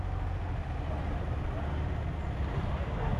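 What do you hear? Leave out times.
A motorbike's engine running steadily at road speed, a constant low rumble with road noise.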